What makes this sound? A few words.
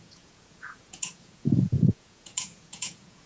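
computer mouse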